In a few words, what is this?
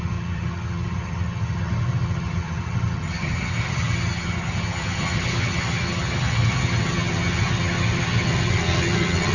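rail grinder train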